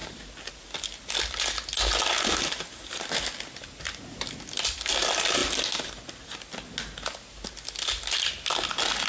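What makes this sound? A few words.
card pack wrapper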